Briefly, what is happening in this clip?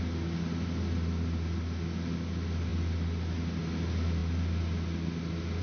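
De Havilland Canada Twin Otter's Pratt & Whitney PT6A turboprop engines and propellers droning, heard from inside the cabin.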